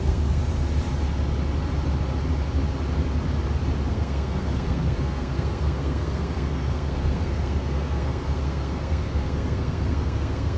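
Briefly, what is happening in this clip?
Gillig BRT transit bus heard from inside the cabin: low engine and drivetrain rumble with road noise.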